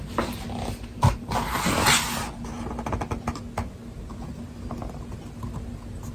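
A hardcover picture book's page being turned and the book lifted: a sharp tap about a second in, a papery swish for about a second, then a few faint light ticks.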